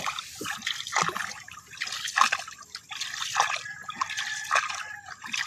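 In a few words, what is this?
water splashing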